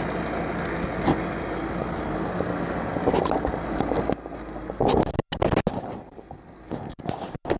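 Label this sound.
outboard motor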